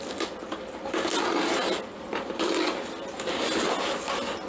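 Cardboard box lid being worked loose and lifted off: scraping and rustling of cardboard with a few sharp clicks, the loudest about a second in.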